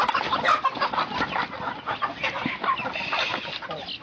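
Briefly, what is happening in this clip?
A flock of Indonesian village chickens (ayam kampung, some crossed with Bangkok fighting cocks) clucking and pecking at feed in a dense patter of clicks.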